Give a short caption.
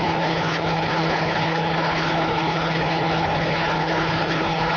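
John Deere 8260R tractor's six-cylinder diesel running at a constant, unchanging speed while pulling a disc harrow through the field.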